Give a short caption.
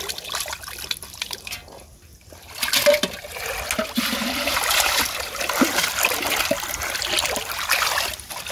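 Shallow pond water splashing and trickling as a plastic bottle trap and hands move through it, in two long stretches.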